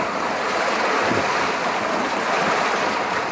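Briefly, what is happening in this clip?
Water rushing and hissing past the hull of a sailboat moving fast under sail, its wake churning white.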